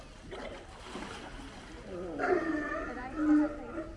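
California sea lions barking: a run of calls from about halfway through, ending in one loud, steady-pitched call near the end.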